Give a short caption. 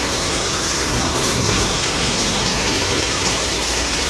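Steady hiss of water, even throughout, with a faint low hum beneath it.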